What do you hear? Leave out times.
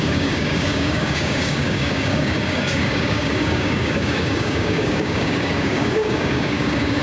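Freight cars of a Norfolk Southern coal train rolling past close by: a steady roar of steel wheels on rail, with high-pitched wheel squeal coming and going.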